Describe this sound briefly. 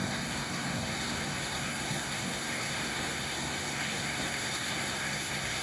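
Steam blasting out under pressure from the side of a stationary live-steam miniature locomotive: a loud, steady hiss that holds throughout.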